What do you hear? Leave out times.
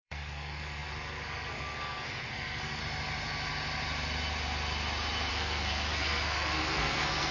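KiHa 47 diesel railcar engines: one two-car set pulls away from the platform.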